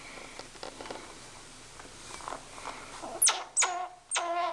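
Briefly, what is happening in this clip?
Baby gray squirrel fussing.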